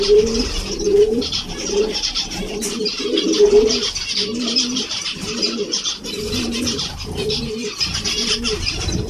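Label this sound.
birds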